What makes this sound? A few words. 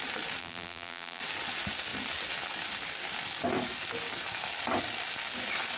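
frying food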